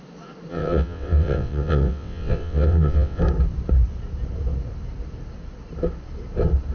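Irregular low rumbling gusts and thumps starting about a second in, typical of wind buffeting a camera microphone on the deck of a moving boat.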